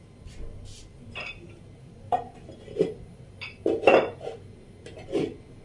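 Kitchen dishes and metal utensils clinking and knocking: about eight separate clinks and taps, some ringing briefly, the loudest about two-thirds of the way through.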